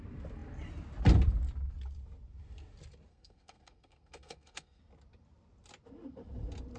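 A van cab door shuts with a heavy thud about a second in, followed by a few small clicks and key jangles at the ignition. Near the end the Peugeot Boxer's diesel engine cranks and starts, with the dash warning lights on at the start-up.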